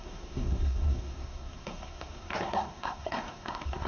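Soft low thumps, then a run of light clicks and taps from about two seconds in: handling noise as a plastic frisbee is passed to a dog.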